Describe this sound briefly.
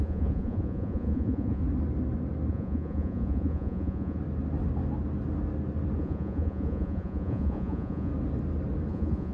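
Diesel railcar running along the line, heard from inside the cab: a steady low engine drone under the rumble of the wheels on the rails, with a few faint clicks.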